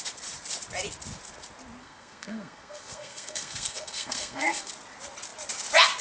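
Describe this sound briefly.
Dog whining and giving a few short barks.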